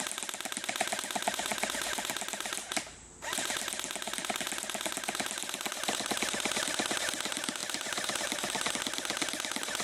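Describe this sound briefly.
Airsoft Thompson submachine gun firing a long stream of BBs on full auto, a rapid mechanical clatter.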